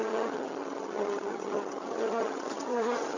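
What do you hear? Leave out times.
Bee buzzing.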